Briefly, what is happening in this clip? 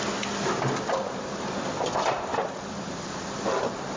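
Metal motorcycle-engine parts knocking and clinking against each other and the bench as the crankcase internals are worked loose, in scattered clusters. A steady low hum lies underneath.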